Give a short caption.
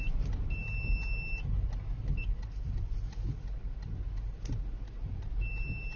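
Steady low rumble of a car's engine and tyres, heard from inside the cabin as the car drives through floodwater.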